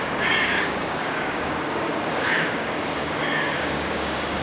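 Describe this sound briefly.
A bird calling outdoors in short, repeated calls, about seven in all and several of them in pairs, over a steady low background hum.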